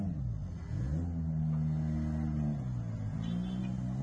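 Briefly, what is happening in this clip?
A motor vehicle's engine accelerating.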